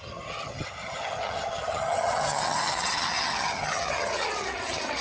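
Turbine of a large RC jet model (JetCat 180) whining as the jet makes a pass: it grows louder to a peak about three seconds in, then fades as it moves away.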